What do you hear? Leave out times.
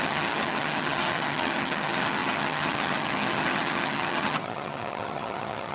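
Small mountain creek cascading over rocks.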